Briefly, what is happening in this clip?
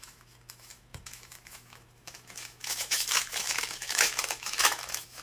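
A trading card pack's wrapper being torn open and crinkled.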